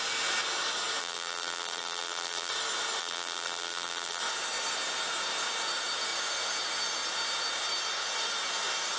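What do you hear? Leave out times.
CNC router spindle running with a steady high whine while its small bit drills holes in plywood.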